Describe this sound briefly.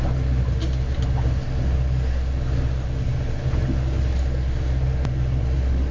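A small motorboat's engine running steadily underway, heard from inside the pilothouse, with a low, steady note.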